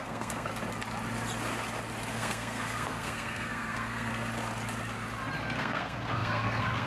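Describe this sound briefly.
Tracked demolition excavator's diesel engine running steadily under hydraulic load while its grab tears into a prefab building.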